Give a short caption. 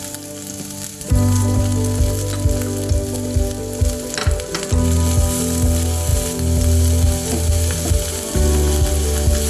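Chopped garlic and ginger sizzling in hot oil in a non-stick frying pan, stirred with a wooden spatula.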